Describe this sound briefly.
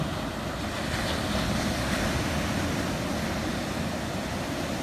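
Ocean surf breaking and washing up the beach.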